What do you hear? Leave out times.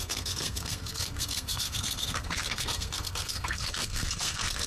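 Kitchen knife scraping the scales off a whole fish on a wooden board.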